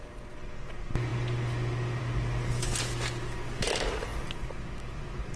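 A paper instruction sheet being handled and rustling, with two brief rustles about halfway through, over a steady low hum.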